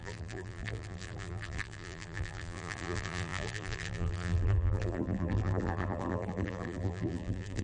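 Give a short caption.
Scuba diver's regulator breathing heard underwater.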